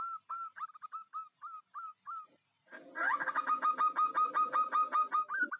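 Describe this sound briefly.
Zebra dove (perkutut) calls, presented as a female calling to attract males.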